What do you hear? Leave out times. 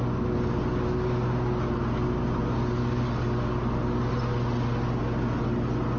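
Commercial stand-on lawn mower's engine running steadily at working speed while it cuts grass, a constant low hum with no change in pitch.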